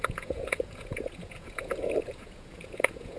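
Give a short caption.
Muffled underwater sound from a camera held below the surface.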